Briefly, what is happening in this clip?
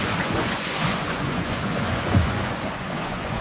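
Water rushing and splashing along the hull of a Mini 6.50 racing sailboat under way, with wind buffeting the microphone.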